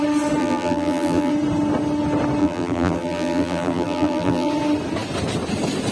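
Electric suburban train's horn held on one steady note, cutting off about four and a half seconds in, over the continuous rumble and rush of an EMU local train running at speed, heard from its open doorway.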